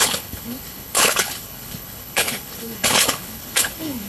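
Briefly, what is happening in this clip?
A hoe blade chopping into hard, stony earth.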